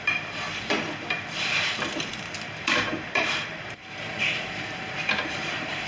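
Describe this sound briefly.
Utensil knocking and scraping against a nonstick frying pan as a puffed naan is lifted and flipped. There are several sharp clicks.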